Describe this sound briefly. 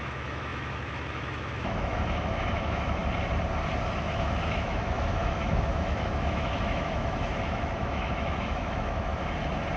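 Steady drone of a tractor-trailer's engine and tyres heard from inside the cab.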